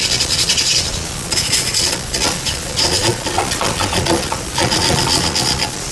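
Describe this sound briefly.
A small curved file scraping inside the magazine tube of a GForce Arms GF1W 12-gauge shotgun in a series of short, irregular strokes, taking out burrs left from the shell stopper so shells will slide through freely.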